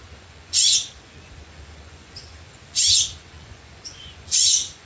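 A bird calling: three short, buzzy, high-pitched calls spaced a couple of seconds apart.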